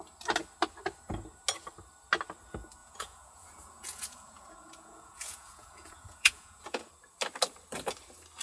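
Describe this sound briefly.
Irregular clicks and knocks from things being handled, about a dozen sharp taps spread through.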